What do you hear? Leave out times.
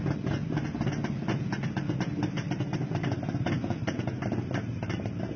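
Jawa motorcycle's two-stroke engine idling steadily, with a fast, even exhaust beat.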